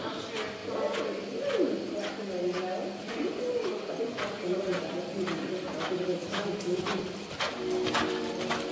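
Pigeons cooing in repeated rising-and-falling calls, over the hoofbeats of a horse loping in arena dirt, the hoof strikes coming faster and clearer in the last few seconds.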